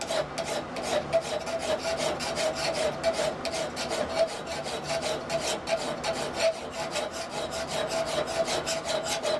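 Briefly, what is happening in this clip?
Hand file rasping over the edges of an annealed steel spoon-bit blank clamped in a vise, in rapid, even back-and-forth strokes, with a steady ringing note underneath. The edges are being thinned toward sharp before the tip is cupped, so no cold shut is left in the cutting edge.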